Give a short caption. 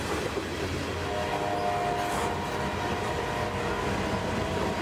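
Freight cars rolling steadily past close by, a continuous rumble of wheels on rail with clickety-clack over the rail joints.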